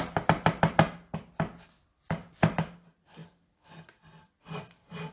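Frying pan knocking and scraping on a wooden cutting board as a potato pie is slid out of it: a quick run of taps for about two seconds, then a few scattered knocks.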